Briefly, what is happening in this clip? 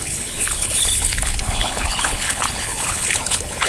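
Shallow paddy water sloshing and splashing, with wet plants rustling, as someone wades and handles a bamboo fish trap covered in water hyacinth.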